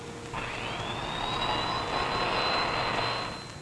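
Photoresist spin coater spinning a silicon slice up to speed: a motor whine that climbs in pitch and then holds high, over a rushing hiss, starting about half a second in and dying away shortly before the end.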